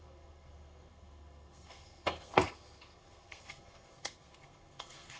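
Paper instruction booklet being handled: two sharp paper slaps a little past two seconds in, the second the louder, as the open booklet is laid down on the table, then a few light page rustles.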